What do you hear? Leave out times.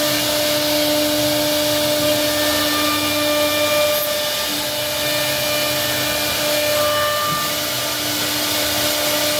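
CNC router spindle running at steady speed while its bit cuts a decorative profile groove into a solid wood panel: a constant high whine over an even hiss of cutting.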